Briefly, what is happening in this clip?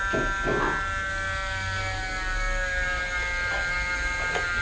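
Small electric winch motor in a model raft lowering its square sail.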